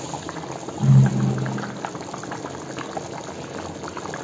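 Thick potato curry bubbling in a pan, a steady simmer full of small bubble pops. A short low hum about a second in is the loudest sound.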